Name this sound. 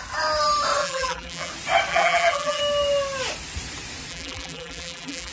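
rooster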